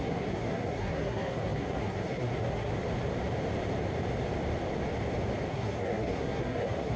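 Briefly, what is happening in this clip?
Fast mountain stream rushing over rocks and through whitewater: a steady, even rush of water that does not let up.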